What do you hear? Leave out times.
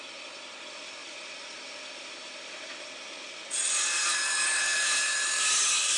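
Table saw running steadily, its blade cutting four narrow 3/8-inch wooden strips one after another.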